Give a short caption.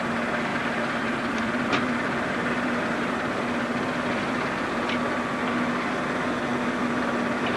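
Two coupled British Rail Class 08 diesel shunters, each with an English Electric six-cylinder diesel, running as light engines.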